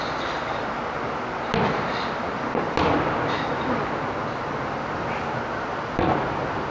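Aerial firework shells bursting: four sharp bangs, one about one and a half seconds in, a quick pair about a second later, and one near the end, each with a short decaying tail, over a steady background hiss.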